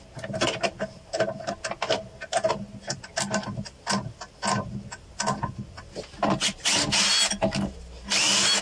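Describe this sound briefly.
Scattered clicks and knocks of a chuck key tightening a lathe chuck on a bird cherry blank.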